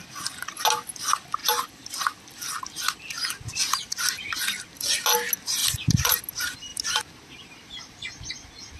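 A hand squishing and mixing wet spice paste in a clay pot: a quick run of short wet squelches and smacks that stops about seven seconds in.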